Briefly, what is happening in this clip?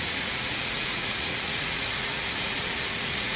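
Steady rushing hiss of an Airbus A321neo flight deck on the ground, from the ventilation and the engines at idle.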